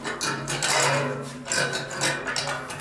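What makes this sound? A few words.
pouring fuel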